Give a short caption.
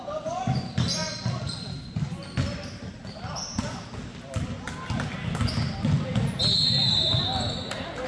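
Basketball game sounds echoing in a gymnasium: a ball bouncing on the hardwood floor, sneakers squeaking and players and spectators calling out.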